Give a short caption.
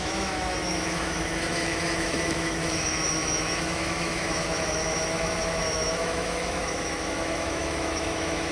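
Quadcopter drone's rotors buzzing as it hovers low, a steady multi-toned whine that wavers a little in pitch.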